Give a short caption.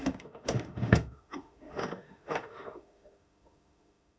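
Steel parts of a Krag-Jørgensen rifle being handled and fitted together during reassembly.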